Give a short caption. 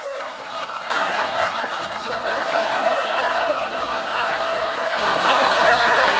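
Many people laughing and chuckling together, a comedy laugh track.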